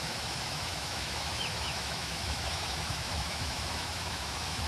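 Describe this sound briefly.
Water from an artificial rock waterfall, falling in thin streams and splashing, a steady rush of water with an uneven low rumble underneath.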